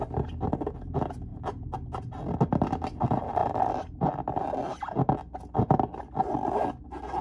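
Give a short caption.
Hands rubbing and squeezing filled latex balloons.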